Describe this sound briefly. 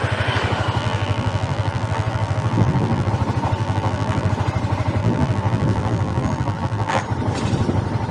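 Motorbike engine running steadily while riding along a lane.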